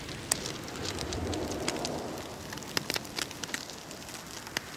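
Charcoal in a disposable foil-tray barbecue crackling with irregular sharp snaps, burning hot in the wind, with cod fillets sizzling on the grill. A low gust swells up about a second in and dies away.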